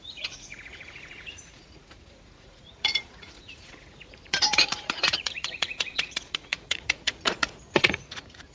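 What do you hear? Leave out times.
Cutlery and china clinking at an outdoor meal.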